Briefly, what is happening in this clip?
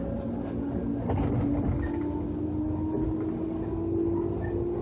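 205 series electric train running, its external-fan traction motors whining in a tone that climbs slowly in pitch as the train gathers speed, over a steady rumble of wheels on rail.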